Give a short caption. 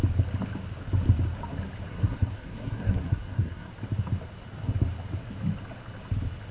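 Hobie Tandem Island sailing kayak under sail, its hulls moving through the water.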